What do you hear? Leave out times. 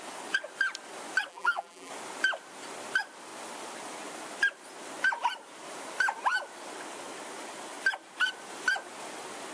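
Smooth fox terrier barking excitedly at rushing water, over the steady rush of a creek and waterfall.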